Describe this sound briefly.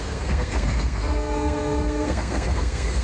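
Diesel-hauled passenger train running with a steady low rumble and scattered clicks from the wheels on the rails.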